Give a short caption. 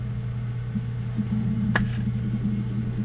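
Steady electrical hum on the recording.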